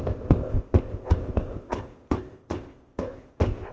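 Fireworks going off in a rapid, irregular string of sharp bangs, about three a second, each with a short trailing echo.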